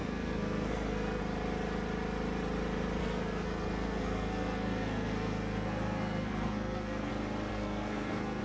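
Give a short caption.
Riding lawn tractor's small engine running steadily under load while towing a car off a trailer.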